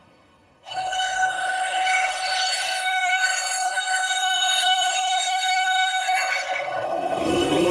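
Indian Railways electric locomotive sounding one long, steady horn blast about half a second in as the express approaches. Near the end the horn stops and the rush and rumble of the locomotive and coaches passing close at speed takes over, loudest as it goes by.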